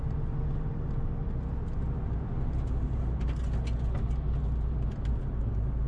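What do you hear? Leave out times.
2006 VW Golf Mk5's 2.0 TDI Pumpe-Düse four-cylinder turbodiesel running on track, with steady road and tyre noise. The engine note rises and falls in pitch a few times as the revs change.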